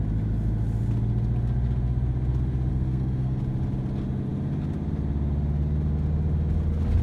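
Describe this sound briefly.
Van engine and tyre noise heard from inside the cab on a single-track road. The engine note rises and falls with throttle and gear changes.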